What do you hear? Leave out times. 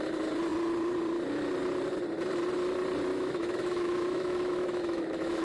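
Yamaha Banshee ATV's two-stroke twin-cylinder engine running loud at a steady cruising pitch.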